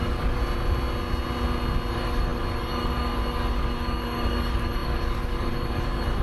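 Tower Pro 2408-21 brushless motor spinning a 7x6 propeller, heard from the onboard camera: its whine climbs sharply in pitch as the throttle is opened just after the start, then holds steady at high power over a low rush of noise.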